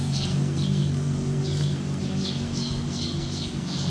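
A small bird chirping repeatedly, short high calls a few times a second, over a steady low hum.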